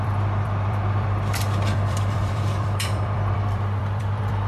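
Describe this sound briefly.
Steady hum of a fan oven running, with sharp clicks of metal tongs against a foil tray and the oven rack.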